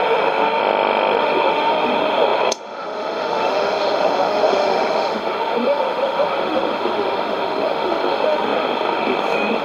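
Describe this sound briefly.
Shortwave radio reception of a weak AM broadcast on 4840 kHz through a Sony ICF-2001D: a faint voice buried in steady static and hiss, with steady whistles, on a 30 m long-wire antenna.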